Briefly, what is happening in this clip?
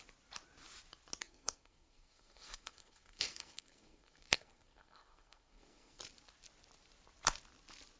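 Plastic parts of a chest-mount harness being handled and fitted together.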